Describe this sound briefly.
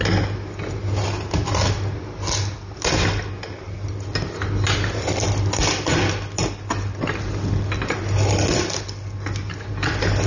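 Handle-less hooked stock knife levered down through a dry, seasoned hazel stick, taking heavy shavings with the grain. An irregular series of sharp cracks and snaps as the blade bites and the fibres split.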